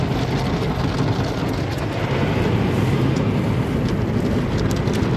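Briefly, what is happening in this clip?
Automatic car wash working over a car, heard from inside the cabin: rotating cloth brushes scrubbing the windows and body with water spraying, a steady loud rumble and hiss with faint quick slaps.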